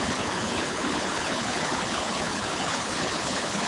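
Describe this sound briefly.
Tractor-driven two-row potato combine harvester running: a steady, dense clatter of its steel-rod conveyors carrying potatoes and soil.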